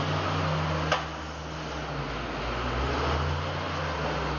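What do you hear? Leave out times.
Wheel loader's diesel engine running, its speed stepping up and down as the machine drives and works the hydraulic bale clamp.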